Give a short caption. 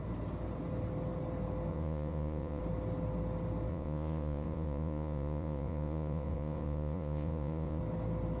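Diesel engine of a Hitachi Sumitomo crawler crane running steadily under load while its winches work a grab bucket.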